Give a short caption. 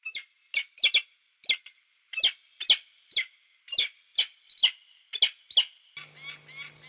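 Peregrine falcon calling.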